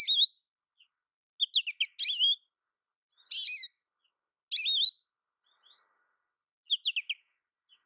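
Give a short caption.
American goldfinch calling.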